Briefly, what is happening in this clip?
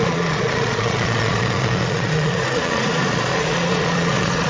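Farmall M tractor's four-cylinder engine running under load as it pulls a weight-transfer sled, at a steady level with its pitch shifting slightly up and down.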